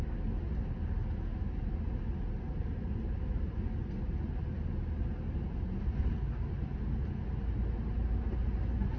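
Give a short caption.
City bus under way: a steady low rumble of engine and road noise.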